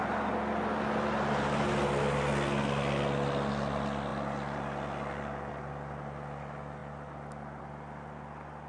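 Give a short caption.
Car driving on the highway, heard from inside: a steady rush of tyre and road noise over the engine's hum.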